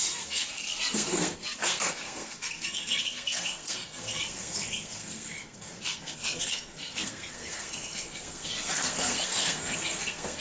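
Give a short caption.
Small caged finches, canaries and goldfinches, fluttering their wings as they fly about and land on the cages, with scattered short chirps.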